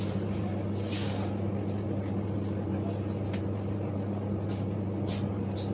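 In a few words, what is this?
kitchen utensils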